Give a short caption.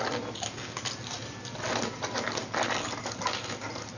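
Chewing and crunching of crispy fried chicken skin: an irregular run of crackles and wet clicks.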